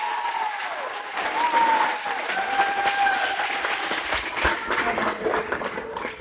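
A small group of children and adults clapping, with high children's voices cheering over the applause. The applause is loudest at the start and tapers off.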